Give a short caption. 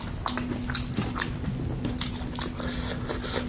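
A person chewing and eating close to the microphone.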